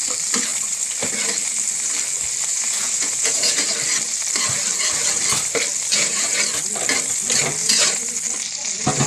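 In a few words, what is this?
frying pan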